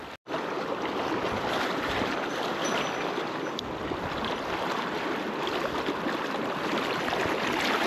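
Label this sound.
stream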